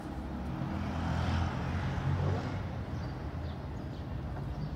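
Outdoor street traffic, a steady low rumble with one vehicle swelling past about two seconds in.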